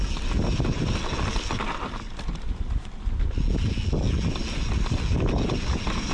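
A mountain bike riding a dirt trail: steady wind rush on the microphone over tyre rumble, with quick rattles and knocks from the bike as it rolls over rough ground.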